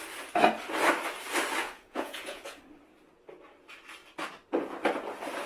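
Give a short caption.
Rustling and light clattering of modular power-supply cables and their packaging being pulled out of the box by hand, in irregular bursts with short pauses.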